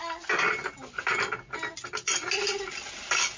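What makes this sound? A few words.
dishes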